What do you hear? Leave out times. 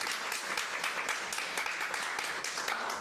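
Small audience applauding.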